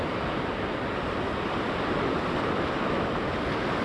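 Sea surf washing steadily against the shore, with wind buffeting the microphone.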